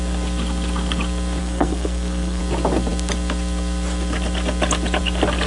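Steady low electrical hum, with faint intermittent scrapes and clicks of a splining tool pressing spline into a window-screen frame's groove; a sharper click comes a little under two seconds in.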